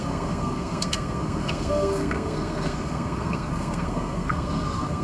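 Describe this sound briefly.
Steady low hum inside a parked car's cabin, with a few faint clicks and mouth sounds of someone chewing a mouthful of stew.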